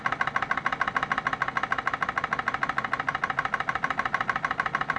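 PMR 1B1 1880's steam drilling engine, a 1-inch bore double-acting horizontal model steam engine, running steadily at its normal speed on steam from its boiler, with a rapid, even beat.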